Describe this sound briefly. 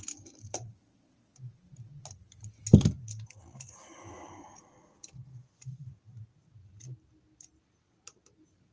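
Scattered small metallic clicks, taps and scrapes of hand tools working a wall receptacle: a screwdriver turning the terminal screws and pliers bending the copper wire into a loop.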